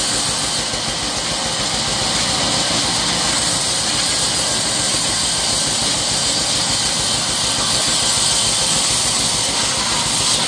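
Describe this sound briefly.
Large vertical bandsaw sawing lengthwise through a log: a steady, loud machine noise with a strong high hiss from the blade in the wood.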